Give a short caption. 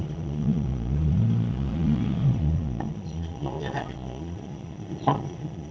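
Spatula stirring a coconut-milk agar mixture in an aluminium wok and knocking against the metal.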